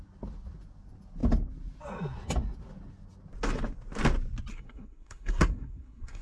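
Knocks, thumps and rustling as a person climbs into a Piper PA-28's cabin and settles into the seat, with a sharp knock about once a second.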